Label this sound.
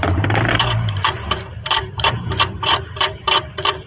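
ratchet wrench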